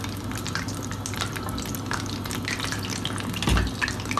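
Batter-coated fish pieces deep-frying in hot oil, a steady sizzle full of small crackles and pops. A single soft low thump comes a little before the end.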